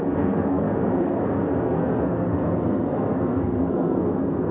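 Loud, steady jet engine noise from Blue Angels F/A-18 Super Hornets flying a display overhead, with no breaks or changes.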